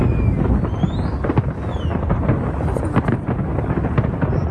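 Large fireworks display: a dense run of bangs and crackles over a continuous deep rumble, with a few high sliding whistles in the first two seconds.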